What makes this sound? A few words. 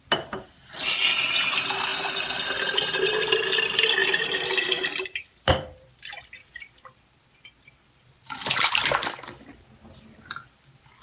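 water faucet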